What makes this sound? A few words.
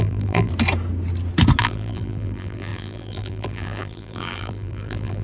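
hand tool handling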